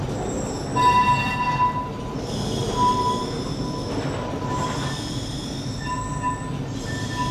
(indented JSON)
{
  "title": "lisbon, calcada do lavra - cable car station",
  "date": "2010-07-01 13:10:00",
  "description": "upper station of the tram. one waggon departing downwards, the other one arriving. echos of nearby construction workers in this narrow street.",
  "latitude": "38.72",
  "longitude": "-9.14",
  "altitude": "64",
  "timezone": "Europe/Lisbon"
}